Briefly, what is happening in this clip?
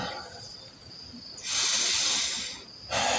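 A man breathing deeply and audibly as he recovers from nauli kriya, the breath-held abdominal rolling exercise.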